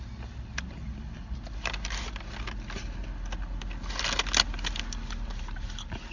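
An iced biscuit being handled and bitten: a few short crunching, rustling noises, the loudest about two and four and a half seconds in, over the steady low hum of a car cabin.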